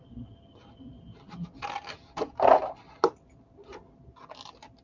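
Cardstock pieces being folded and handled on a cutting mat, with a wooden clothespin picked up: a run of rustles and scrapes with a few sharp clicks, loudest about two and a half seconds in.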